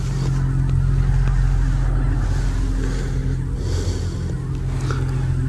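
A steady low engine hum, unchanging in pitch.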